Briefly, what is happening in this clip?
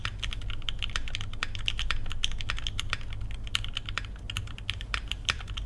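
Continuous fast typing on a Bakeneko60 mechanical keyboard with lubed OA (Original Aspiration) switches, 105 g springs and ePBT keycaps: a steady, dense stream of key clacks.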